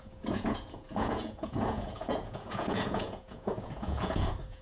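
Small metal parts being rummaged through and handled, clinking and clattering in a series of irregular knocks.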